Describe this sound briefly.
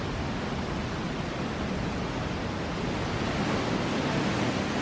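Waterfall water rushing steadily, an even, full roar of falling water with no break in it.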